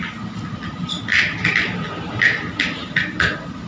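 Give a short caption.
Large plastic toy building blocks clicking and clacking as they are pressed together onto a tower.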